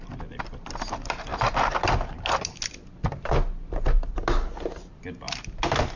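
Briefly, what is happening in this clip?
A clear hard-plastic case and a small metal clay extruder with its dies being handled: a string of sharp clicks, knocks and rattles, with the tool set down on a stainless steel bench.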